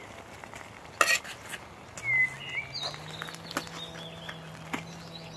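A few quiet clinks and scrapes as a folding shovel lifts foil-wrapped food packets out of campfire embers and sets them on a steel plate, the sharpest clink about a second in and another at the end. Birds chirp briefly in between.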